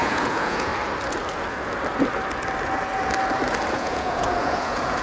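Steady wind and road noise from riding a bicycle, with a few light clicks and a faint thin whine in the second half.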